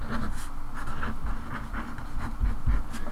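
Sharpie felt-tip marker writing on paper: a quick run of short scratchy strokes as a line of words is written.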